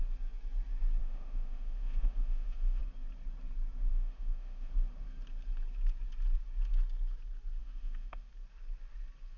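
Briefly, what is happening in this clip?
Wind rumbling over the camera microphone as an Oset electric dirt bike rides across bare rock, with the faint steady whine of its electric motor and a few sharp knocks from the wheels and chassis.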